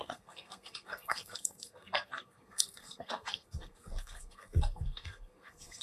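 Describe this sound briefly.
Close-miked eating sounds: wet chewing and mouth clicks, with bare fingers squishing and mixing rice into chicken curry, making many short crackly clicks.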